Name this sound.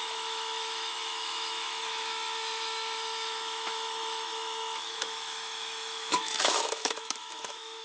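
log splitter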